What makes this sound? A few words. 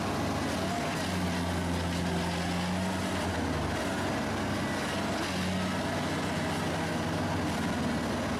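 combine harvester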